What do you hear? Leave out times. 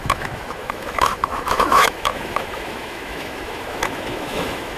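Loud, steady rush of sea wind and surf.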